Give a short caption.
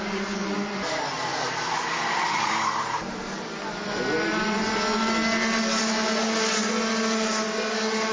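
A pack of racing karts with two-stroke Rotax Junior Max engines, running hard with the pitch rising and falling as they accelerate and back off.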